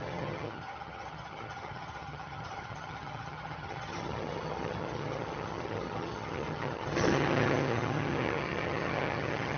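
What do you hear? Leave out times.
Predator 212cc single-cylinder four-stroke engine running with a generator-style muffler. Its speed is changed several times.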